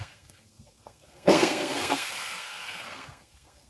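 Corded electric drill run in one burst of about two seconds, starting about one and a half seconds in, then stopping. A brief short noise comes right at the start.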